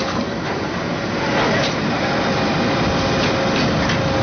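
JCB backhoe loader's diesel engine running under load as its arm works against an overturned truck, with a steady whine over the engine and a few scattered knocks.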